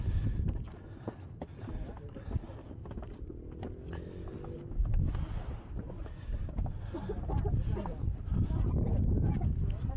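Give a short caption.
Indistinct chatter of people on a busy outdoor concrete staircase, with footsteps on the steps.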